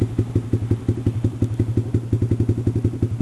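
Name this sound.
motorcycle engine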